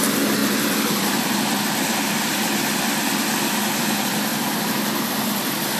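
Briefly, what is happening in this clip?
Outdoor unit of a 1989–90 Trane Weathertron heat pump running: a steady hum with the rush of its fan, swelling and easing in level.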